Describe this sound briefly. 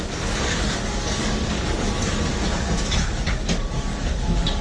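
A truck-mounted hydraulic crusher arm compacting a full dumpster of cardboard and trash. The truck's engine and hydraulic system run steadily underneath, with repeated cracks and crunches as the load is crushed.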